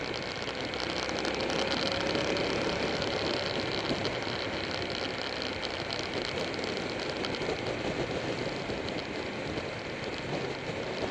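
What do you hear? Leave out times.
Buell 1125R motorcycle's V-twin engine running at road speed through mountain curves, mixed with steady wind rush on the bike-mounted camera.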